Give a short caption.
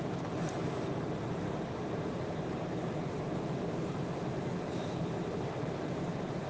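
Steady cabin roar of an Embraer 175 airliner climbing after takeoff: the noise of its turbofan engines and the airflow, heard from a seat over the wing, with a faint steady hum inside it.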